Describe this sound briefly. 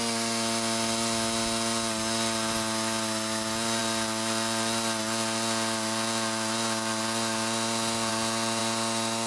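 Gas-engine portable bandsaw mill running steadily while its blade cuts through a large log.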